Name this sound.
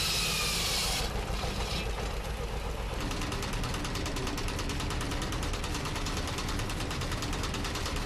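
circular saw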